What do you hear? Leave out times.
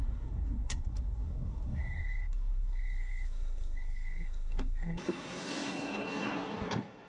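Steady low road and engine rumble inside a Nissan's cabin while driving.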